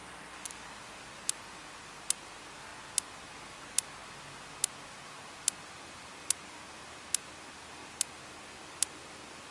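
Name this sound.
ticking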